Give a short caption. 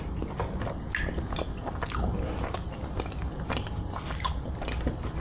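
Close-miked eating sounds: crisp bites and crunching of raw green chili and raw red onion, with chewing of roti and chicken curry.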